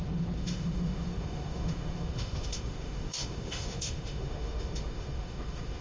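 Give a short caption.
Z 50000 Francilien electric train running along the line, heard from the driving cab: a steady low rumble with scattered sharp clicks and knocks.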